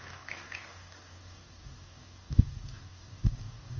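A public-address microphone being handled at a table: two dull thumps about a second apart, a little past halfway, over the steady low hum of the hall's sound system.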